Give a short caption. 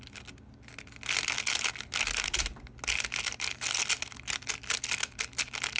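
Square-1 puzzle's plastic layers being turned and sliced rapidly during a speedsolve: bursts of fast clacking clicks with short pauses between them.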